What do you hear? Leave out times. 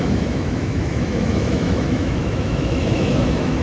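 Electric commuter train pulling into a station and slowing, with a low rumble of wheels on the track. Several whining tones from its traction motors slide down in pitch again and again as it brakes.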